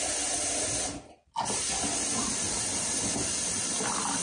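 A steady rushing hiss of running liquid, which cuts out briefly about a second in, then resumes and stops near the end.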